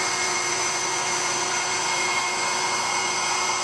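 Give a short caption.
CNC router spindle cutting wood, a steady whine over the noise of the cut, as the bit mills away the waste around a male inlay piece.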